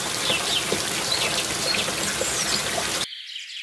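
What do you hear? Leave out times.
Birds chirping and tweeting over the steady rush of water from a toy water pump.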